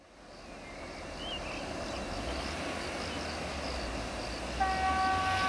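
A low rumble fades in, then about five seconds in the air horn of a BR232 'Ludmilla' diesel locomotive sounds one steady blast that carries on past the end.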